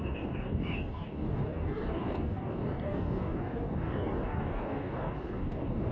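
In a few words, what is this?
wind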